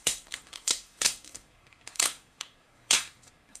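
Adhesive tape being peeled off the flap of a plastic comic-book bag: a string of sharp, irregular snaps and crackles, about eight in four seconds.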